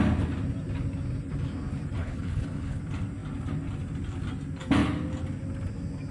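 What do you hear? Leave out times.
Diesel engines of a Mahindra tractor and a JCB 3DX backhoe loader running steadily, with four sudden thuds as the backhoe's bucket drops mud into the tractor's trolley.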